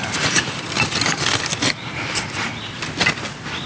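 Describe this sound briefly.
Dry split kindling sticks and feather sticks clattering and knocking as they are stacked by hand in a stone fire pit.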